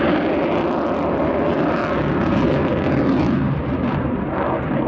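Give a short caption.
Jet noise from a Sukhoi Su-27 fighter's twin AL-31F turbofans during a display manoeuvre.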